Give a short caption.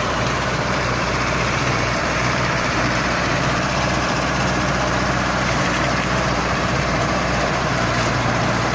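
Mahindra Arjun Novo 605 DI-i's 57 hp diesel engine running steadily under load in creeper gear, driving a PTO rotavator that churns soil and cut branches. A constant low engine hum sits under a dense mechanical clatter, with a few clusters of ticks.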